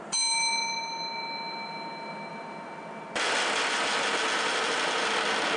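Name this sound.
metal object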